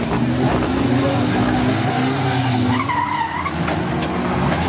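Several banger racing cars' engines running and revving as they drive on a dirt oval, with tyres skidding, and a brief high wavering squeal about three seconds in.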